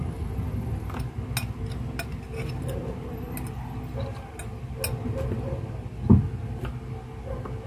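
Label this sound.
rooster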